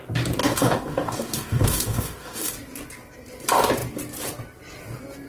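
Paper and craft supplies being handled on a tabletop: irregular rustling and scraping with light knocks, and a louder clack about three and a half seconds in.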